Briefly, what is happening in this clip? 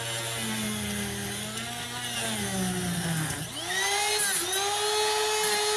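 Dremel rotary tool with a cut-off wheel grinding into a rusted, seized metal forward/reverse shifter.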